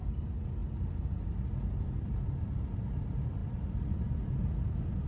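1960s Austin Cambridge heard from inside the cabin while driving along: a steady low engine and road rumble.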